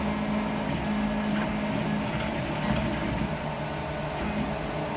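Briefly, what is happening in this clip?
Home-built CoreXY 3D printer running a print: its stepper motors whine and shift in pitch as the head moves in X and Y, over the steady hum of the cooling fan running at full speed.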